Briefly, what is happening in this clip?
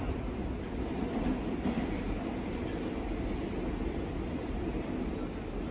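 Moscow Metro 81-740/741 'Rusich' articulated train heard from inside the car as it pulls away.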